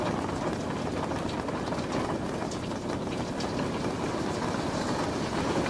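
Steady rain falling: an even hiss with a low rumble underneath and scattered light ticks of drops.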